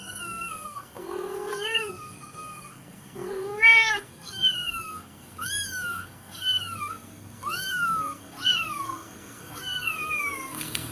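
A young kitten mewing over and over, high-pitched calls about one a second, each rising briefly and then falling, as it is pinned and groomed by an adult cat. Two lower, louder cat calls come about one and a half and three and a half seconds in.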